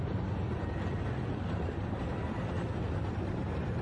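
Military tank's engine running loud and steady with a low rumble, close by.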